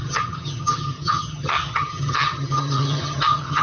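Kitchen knife chopping garlic cloves on a cutting board: about eight sharp, irregular knocks of the blade against the board.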